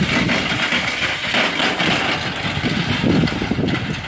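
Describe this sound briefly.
Steel weight sled loaded with plates being pushed across concrete paving stones.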